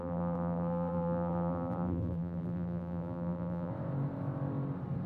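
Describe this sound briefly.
BMW M2 (G87) twin-turbo inline-six pulling hard under full acceleration, heard from inside the cabin. The pitch climbs steadily in fourth gear.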